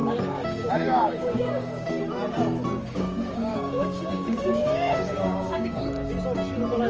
jantar em Trás-os-Montes
Portugal, 27 August 2010